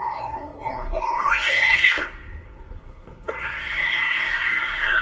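A domestic cat meowing in two long, drawn-out calls. The first lasts about two seconds and rises in pitch at its end. After a short pause, the second is held for about three seconds and drops in pitch as it ends.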